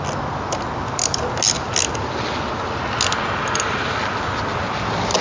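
Small ratchet wrench clicking in short, irregular bursts as it tightens the nut on a car battery's positive terminal clamp. The clicks are heard over a steady background noise.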